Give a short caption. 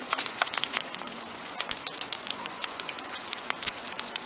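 Baby rabbits nibbling and chewing a peeled banana close up: quick, irregular little clicks over a faint hiss.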